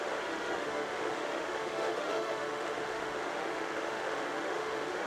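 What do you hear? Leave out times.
Vintage tractor engine running steadily at road speed, heard on board close to the engine.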